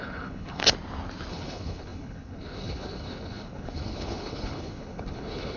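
Riding gloves being pulled on and adjusted: rustling and handling noise, with a sharp click about a second in, over a steady low background hiss.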